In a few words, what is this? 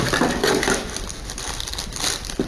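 plastic bag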